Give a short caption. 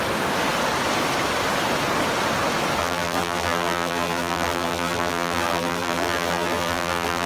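Stream water rushing, a steady, even wash with no breaks.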